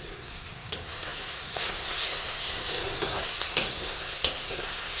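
Vegetables sizzling in hot oil in a kadhai, growing louder about half a second in, with a few sharp clicks and scrapes of a utensil against the pan as boiled potatoes are stirred and mashed in.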